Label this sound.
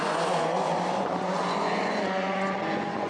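rally car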